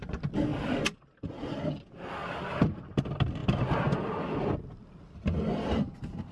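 Porta Potti portable camping toilet being pushed and shifted into a plywood cabinet: plastic scraping and rubbing on the wooden floor, broken by sharp knocks and clicks, the loudest near the end.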